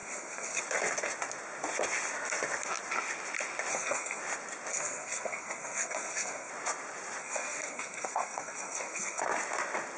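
Five-week-old puppies scampering and tussling on newspaper and a wooden floor: scattered light paw patter, claw clicks and rustling paper.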